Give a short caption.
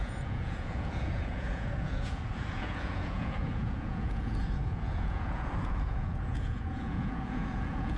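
Wind rushing over a handlebar-mounted action camera's microphone, with tyre and road noise, as a road bike on Roval Rapide CLX64 deep-section carbon wheels rolls along at speed.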